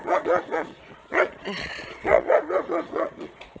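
A dog barking in quick runs of barks, several a second, with a break of about a second in the middle; it is barking at a passer-by on the trail.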